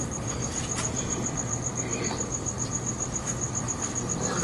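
A cricket chirping in a high, even pulse of about ten beats a second.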